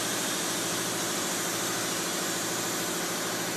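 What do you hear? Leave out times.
Spray foam equipment running while closed-cell foam is sprayed onto steel beams: a steady machine hum under a loud, even hiss.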